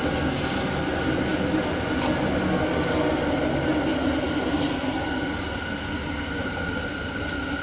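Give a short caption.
Inside a Bombardier Innovia Metro 300 light-rail train running at speed on elevated track: steady rumble of wheels on rails with a continuous electric whine.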